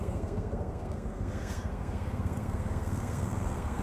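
Motorcycle engine idling steadily, a fast, even low throb.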